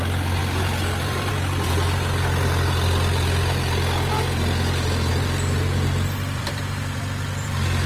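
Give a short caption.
Heavy earthmoving machine's diesel engine running continuously.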